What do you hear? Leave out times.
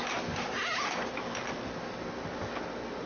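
Scattered light clicks and taps of the plastic toys on a Chicco activity saucer, handled and batted by a baby's hands.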